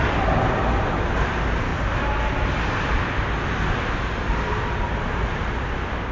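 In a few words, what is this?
ice rink ambience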